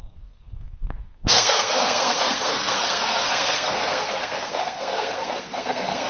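Adhesive-tape slitting and rewinding machine running: a loud, steady hiss of tape unwinding and being cut. It starts suddenly about one and a half seconds in, and is hissier at first. Before it comes a low rumble with a single knock.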